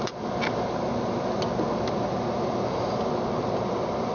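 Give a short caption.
Plastic clicks from a handheld car vacuum's dust canister being unlatched and handled.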